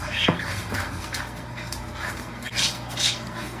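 A few short, faint pet-animal noises in a small room, over a low steady hum.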